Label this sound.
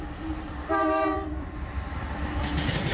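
freight train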